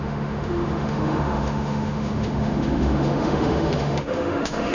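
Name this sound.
brake linkage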